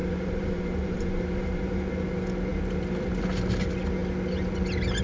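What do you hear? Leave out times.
Steady room hum made of several constant tones.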